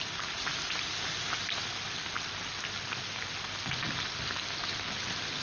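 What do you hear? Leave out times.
Churros deep-frying in hot oil: a steady sizzle with scattered small crackles and pops.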